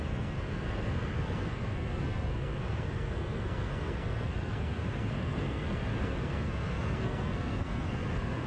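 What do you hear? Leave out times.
Suzuki V-Strom 1000 motorcycle cruising at a steady road speed: its V-twin engine drones under a constant rush of wind over the handlebar-mounted microphone, with no change in speed or revs.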